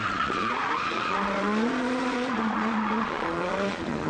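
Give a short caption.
Drift car's engine held high in the revs while the rear tyres skid and squeal through continuous slides. The revs dip and climb back several times as the car changes direction.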